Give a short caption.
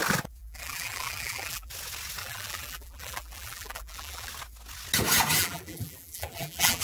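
Metal hand file rasping in repeated strokes along a wooden wand, in a series of short clips.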